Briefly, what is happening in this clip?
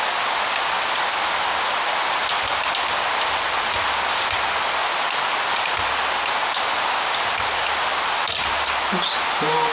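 Small plastic clicks and taps as plastic trim parts of a scale model car are handled and pressed into place, scattered and sparse over a steady hiss.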